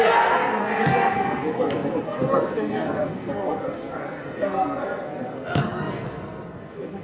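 Players shouting to each other across an indoor football hall, many voices overlapping and echoing, growing quieter near the end. A football is kicked with a thud about a second in and again about five and a half seconds in.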